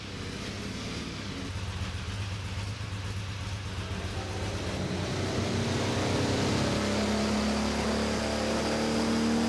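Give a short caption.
Porsche 917 racing car's air-cooled flat-twelve engine running hard on a chassis dynamometer, driving the rear wheels on the rollers.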